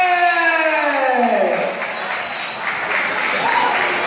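A long drawn-out call in one voice, held and then sliding down in pitch until it ends about two seconds in, followed by the crowd applauding and cheering.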